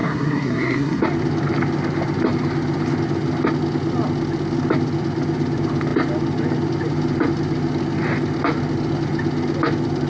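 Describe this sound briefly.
Lo-fi parade band under a steady low hum.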